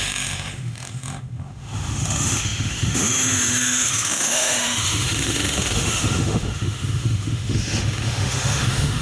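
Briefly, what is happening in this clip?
Small dirt-bike engines on pit bikes and mini motocross bikes running and revving as they ride the track, the pitch rising and falling with the throttle.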